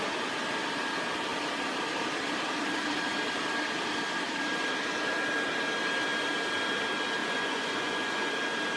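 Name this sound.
leaf blower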